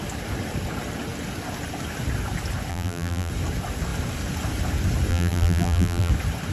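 Wind buffeting the microphone outdoors: a gusting low rumble over a faint hiss, swelling to its loudest about four and a half to six seconds in.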